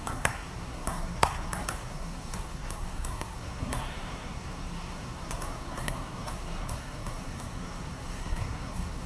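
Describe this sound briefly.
Table tennis ball clicking back and forth off the paddles and table in rallies, with pauses between points.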